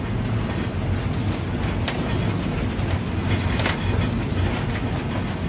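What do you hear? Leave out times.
Vintage streetcar running under power with its controller in the fifth notch: a steady low rumble of motors and wheels on the rails, with a few sharp clicks.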